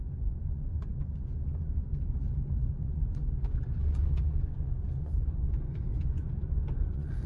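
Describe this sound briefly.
A car driving, heard from inside the cabin: a steady low road and engine rumble.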